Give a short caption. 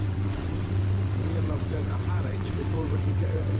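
Outboard engine of a small motorboat running at a steady cruising speed: a constant low drone, with water rushing past the hull.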